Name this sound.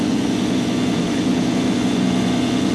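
car engine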